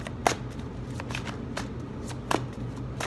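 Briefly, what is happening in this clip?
A deck of cards being shuffled by hand.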